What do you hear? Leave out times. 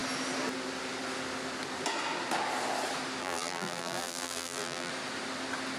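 Steady hum of an electric pedestal fan.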